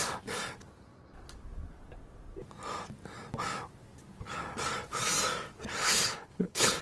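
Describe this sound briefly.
A man's breathy exhalations and gasps, a series of short puffs of air with no words between them.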